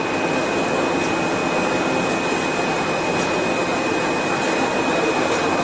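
SAGG320 label die-cutting machine running with a steady mechanical noise and a thin, steady high tone, with faint light ticks about once a second.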